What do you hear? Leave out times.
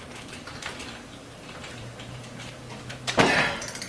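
Metal hand tools knocking and clattering against a bolted steel pipe-flange test rig as its bolts are worked with wrenches.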